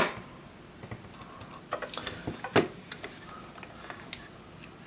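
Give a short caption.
A hand tool scraping and picking at orange residue on the parts of a car cassette player, giving irregular sharp clicks and short scratches.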